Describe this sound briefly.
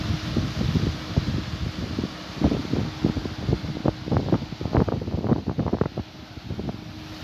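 Wind buffeting the microphone in irregular gusts, over a steady low hum that fades in and out, with faint voices now and then.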